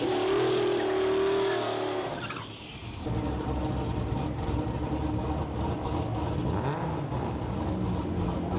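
Turbocharged 5.3-litre LS V8 (LC9) in a drag-raced AMX Javelin held at high revs during a burnout, with the rear street tyres spinning. About two and a half seconds in it comes off the throttle and settles into a loud, pulsing idle as the car rolls forward to stage.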